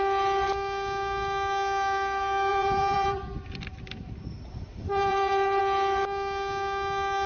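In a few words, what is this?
train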